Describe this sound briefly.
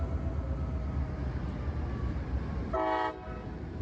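CSX diesel locomotive approaching with its engine running, the rumble building, as it blows its multi-chime air horn for a grade crossing.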